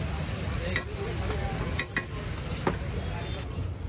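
Spiced masala sizzling on a large flat tawa griddle over a fire, with a metal spatula stirring and spreading it and clicking against the pan a few times.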